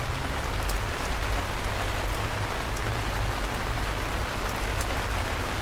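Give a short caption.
Steady rain falling, with many single drops pattering throughout.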